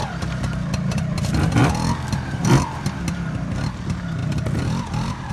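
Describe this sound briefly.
Trials motorcycle engine.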